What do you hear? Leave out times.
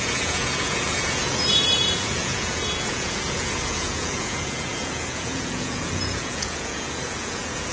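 Steady road traffic noise.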